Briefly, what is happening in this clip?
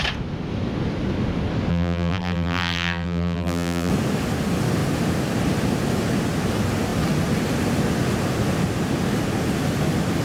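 Steady rushing of a fast-flowing mountain river.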